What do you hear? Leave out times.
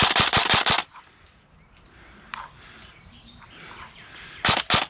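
Airsoft rifle firing in rapid full-auto strings.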